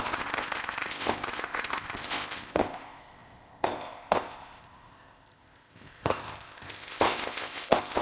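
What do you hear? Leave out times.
Aerial fireworks going off.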